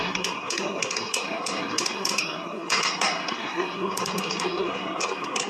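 Hex (Allen) key clicking and rattling in the cover bolts of a Yuken hydraulic vane pump as the bolts are loosened, giving irregular light metallic clicks, about two or three a second, over a faint steady hum.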